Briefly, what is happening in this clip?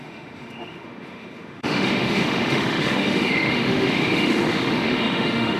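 Steady road and engine noise heard inside a moving car's cabin.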